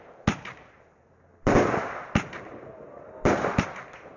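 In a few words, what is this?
fireworks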